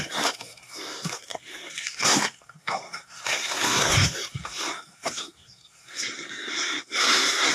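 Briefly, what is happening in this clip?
Irregular crunching and scraping on dry ground.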